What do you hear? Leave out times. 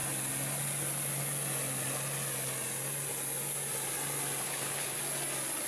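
International Harvester farm stock tractor's diesel engine running hard under full load while pulling the weight-transfer sled.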